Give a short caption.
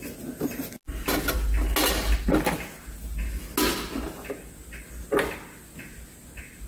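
Clicks, scrapes and knocks of small metal parts and the wooden case of an old pendulum wall clock being handled as the hands are taken off and the dial is worked loose.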